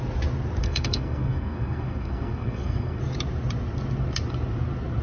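Low steady hum with a few faint, light clicks: a quick cluster about half a second in and two single ticks later.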